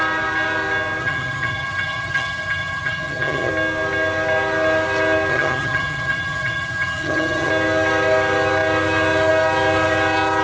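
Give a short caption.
CSX diesel freight locomotive's air horn sounding four blasts, the third shorter than the others, in the long-long-short-long grade crossing signal. Under the horn, the low rumble of the locomotive and its train grows louder as it draws near.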